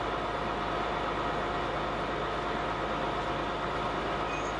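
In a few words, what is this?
tow truck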